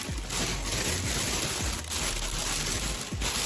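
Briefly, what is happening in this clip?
Thin plastic shopping bag rustling and crinkling as it is handled close up, with the loudness rising and falling irregularly.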